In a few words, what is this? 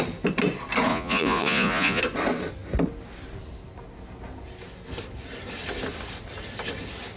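stabilizer leg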